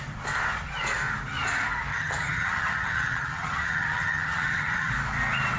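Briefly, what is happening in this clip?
Crows cawing repeatedly, several calls overlapping.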